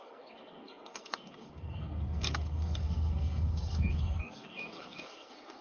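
Bypass loppers snipping through dry hydrangea canes, two sharp snaps a little over a second apart. A low rumble sets in with the second snap and lasts about three seconds. A few short bird chirps come near the end.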